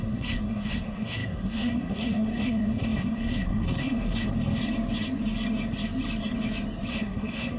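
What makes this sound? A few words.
hum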